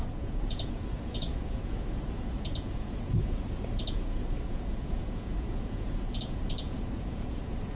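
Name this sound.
clicks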